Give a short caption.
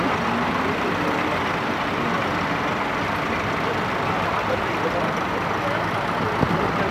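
Several vintage tractor engines running as a line of old tractors drives slowly past on wet tarmac.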